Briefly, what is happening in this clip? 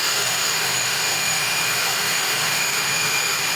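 Electric drill spinning a wire cup brush against rusted sheet-metal washing-machine body, scouring off the rust: a steady motor whine over a harsh scratch of steel wire on metal.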